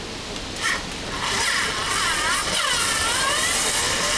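Cordless screwdriver running as it backs a screw out of a plastic mower deck, a whine whose pitch sweeps up and down for about three seconds from about one and a half seconds in. A short click comes just before it.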